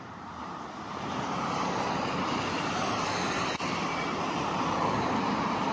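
Road traffic on a multi-lane city street: a steady rush of passing cars, growing louder about a second in.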